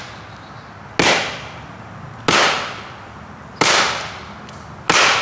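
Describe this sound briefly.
Aranyik cane machete, a heavy 5160 steel blade, chopping into a standing log.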